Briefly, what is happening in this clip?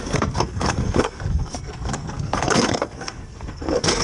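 Hands working on a car's front brake disc and strut: scattered clicks and knocks of metal parts.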